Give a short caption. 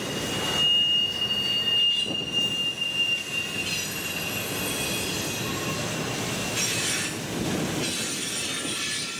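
Double-stack container train's well cars rolling past, with a loud, steady rumble and clatter of steel wheels on rail.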